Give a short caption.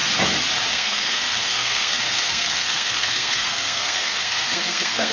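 Chopped vegetables (pumpkin, onion and sweet peppers) sizzling steadily in hot oil in a preheated pot while being stirred with a spoon, with a few brief knocks of the spoon against the pot.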